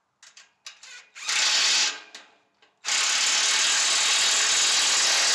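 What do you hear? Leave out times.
Cordless power driver running on a bolt of a steel hay ring.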